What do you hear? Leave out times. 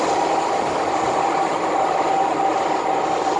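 MTR M-Train electric multiple unit heard from inside the car.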